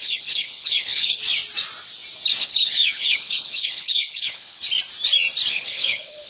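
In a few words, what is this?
bird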